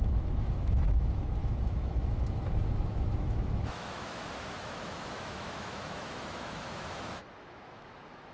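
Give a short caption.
Abruptly cutting ambient recordings. First a steady low road rumble inside a first-generation Toyota Tundra's cab as it drives in the rain.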